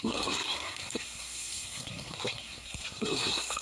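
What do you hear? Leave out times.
A scuba diver's regulator breathing underwater, played at double speed.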